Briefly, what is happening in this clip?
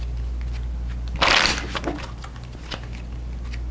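A deck of tarot cards being handled and shuffled.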